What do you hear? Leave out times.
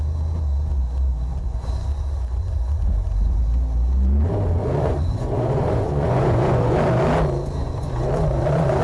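Audi V8 engine of an off-road racing special, heard from inside the cabin at full effort: the revs climb, break off at gear changes and climb again, over and over.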